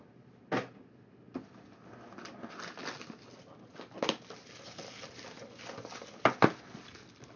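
A cardboard trading-card box handled on a tabletop: several sharp knocks as it is set down and moved, with rustling and sliding in between.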